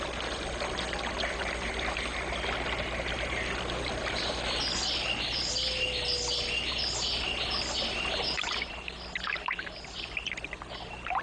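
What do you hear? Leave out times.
Water trickling and running steadily. Over it come short animal calls.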